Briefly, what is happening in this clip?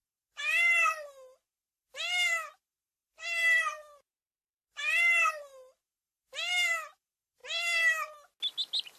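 Baby chicks peeping rapidly and continuously.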